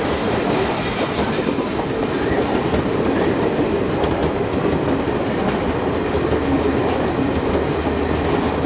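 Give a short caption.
Passenger coaches of a Garib Rath express rolling past at speed on a curve: a steady rumble and clatter of wheels on rail, with high-pitched wheel squeal.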